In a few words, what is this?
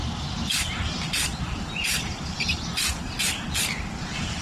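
spray can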